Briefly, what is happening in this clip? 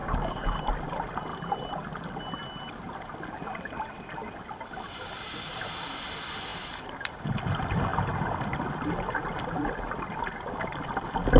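Underwater sound of a scuba diver's regulator breathing.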